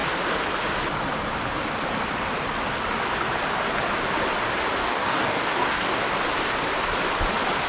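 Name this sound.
creek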